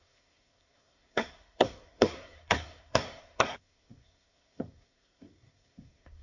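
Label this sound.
tool strikes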